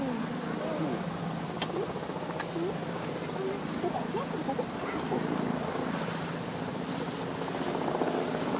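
Outdoor ambience of scattered, indistinct chatter from a distant crowd, over a steady high insect drone.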